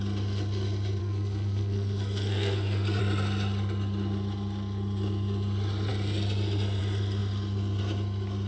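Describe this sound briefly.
Tormek water-cooled sharpening machine running with a steady low motor hum while a spindle roughing gouge in a jig is ground on its turning grindstone.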